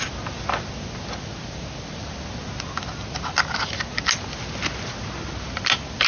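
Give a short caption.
Metallic clicks from a CZ 457 Royal .22 LR bolt-action rifle being readied.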